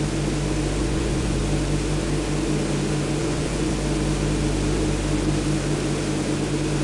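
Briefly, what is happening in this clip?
A steady low drone with hiss, in the sound of a worn old film recording, cutting in and out abruptly.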